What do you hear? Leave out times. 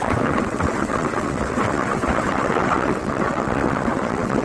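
Steady rushing noise of a moving vehicle heard at an open window, with wind buffeting the microphone.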